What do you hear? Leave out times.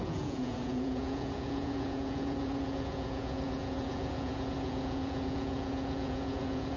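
Scania R580 truck's V8 diesel engine and power-take-off hydraulic pump running under load while the JOAB hook-lift arm folds down, a steady hum.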